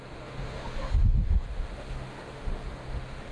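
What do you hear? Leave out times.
Wake churning and splashing behind a motor launch under way, over the steady low hum of its engine.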